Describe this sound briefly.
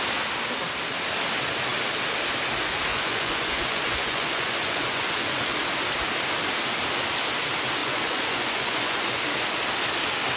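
Aosasa Kannon Falls, a 22 m branching waterfall, giving a steady rush of falling water.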